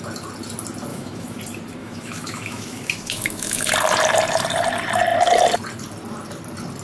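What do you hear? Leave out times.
A bathroom tap running steadily into a washbasin while water is cupped to the mouth and nose for rinsing.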